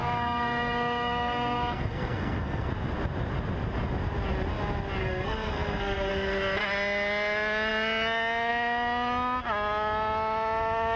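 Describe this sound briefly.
Onboard sound of a race motorcycle engine running hard on track, with wind rushing over the microphone.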